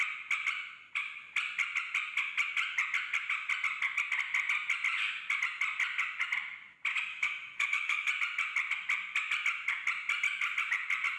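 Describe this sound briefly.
Yellow-vented bulbul (trucuk) chattering noisily, a dense unbroken stream of rapid, buzzy notes.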